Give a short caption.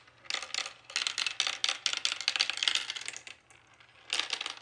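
Marbles rolling and clattering through a plastic marble run's tubes and chutes.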